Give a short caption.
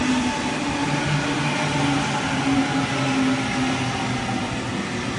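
Sydney Trains Waratah (A set) double-deck electric train running past the platform: a steady rumble of wheels on rail, with a traction-motor whine that slowly falls in pitch.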